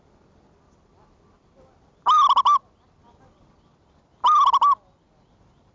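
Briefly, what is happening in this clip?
Zebra dove cooing loudly.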